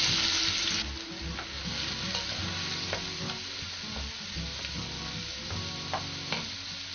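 Chopped onions tipped into hot olive oil in a pot: a loud burst of sizzling that settles into steady frying as they are stirred with a wooden spoon, with a few knocks of the spoon against the pot. The sizzle cuts off near the end.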